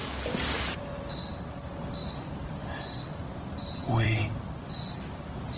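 A cricket chirping, one short high chirp a little more often than once a second, over a steady high insect trill, starting about a second in. About four seconds in comes a brief, louder, voice-like sound whose pitch falls.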